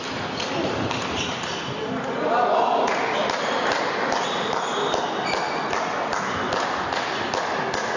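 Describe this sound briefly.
Table tennis rallies: the ball clicking sharply off rubber bats and the table again and again, in a large echoing hall. Voices and play from other tables carry on underneath.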